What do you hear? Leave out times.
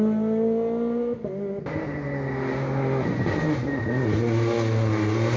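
Rally car engines revving hard on a special stage, the pitch climbing and dropping back again and again through gear changes.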